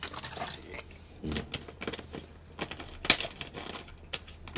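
Close-up eating sounds: scattered clicks and taps of a plastic drinking bottle being handled, then chewing with full cheeks. A couple of brief throat or mouth sounds come about one and a half seconds in and near the end.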